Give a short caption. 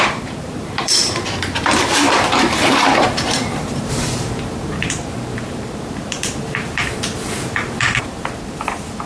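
Custom mechanical keyboard being assembled by hand.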